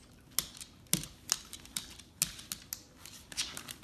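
Irregular sharp clicks and taps of a Norwegian Elkhound's claws on a hard floor as she paws at a rope toy stuck in her mouth. There are about a dozen uneven strikes, and the loudest comes at the very end.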